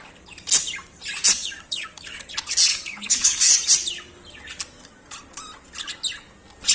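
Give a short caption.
Budgerigars chirping and chattering in rapid bursts of short, high warbling notes while a pair mates on a perch, with louder clusters of chatter coming and going.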